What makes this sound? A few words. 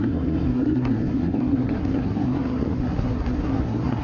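motorcycle engine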